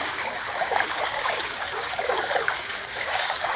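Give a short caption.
Shallow river running steadily over a stony riffle and around snags, a continuous gurgling and trickling of the water.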